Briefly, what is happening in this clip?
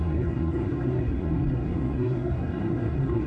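Boeing 737-800's CFM56-7B jet engines heard from inside the passenger cabin: a steady, even roar of engine and air noise with a constant high whine of fan tones over it.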